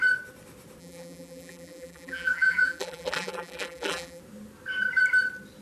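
A bird-call clock playing a recorded bird call three times, each a short held whistle-like note. Between the second and third calls comes a louder burst of scratchy noise.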